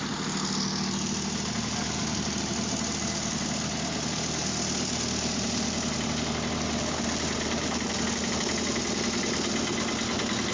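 Diesel generator set running steadily at a constant engine speed, growing louder toward the end.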